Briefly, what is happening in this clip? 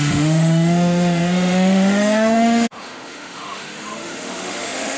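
Race-prepared BMW E30 3 Series slalom cars running hard through the cones, engines revving with a rising pitch that drops back at each lift or gear change and climbs again.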